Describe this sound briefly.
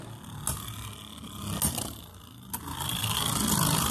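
Beyblade spinning tops whirring and clashing in a plastic stadium, with a run of uneven sharp clicks and clacks as they strike each other and the stadium wall.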